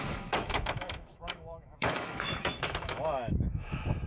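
Two quick strings of gunshots, each shot about a sixth of a second after the last. The second string starts about two seconds in.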